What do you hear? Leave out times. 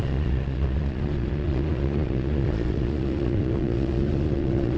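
Honda Fireblade's inline-four engine running at a steady cruise on the road, under heavy wind and road noise.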